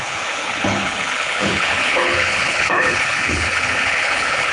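Food frying in hot oil in a kadhai: a steady sizzle, with one short louder sound about three seconds in.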